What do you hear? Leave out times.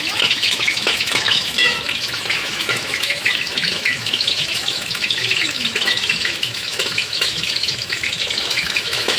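Banana-flower fritters in gram-flour batter deep-frying in hot oil in an aluminium karahi.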